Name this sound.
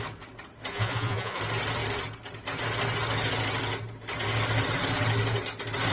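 quilting machine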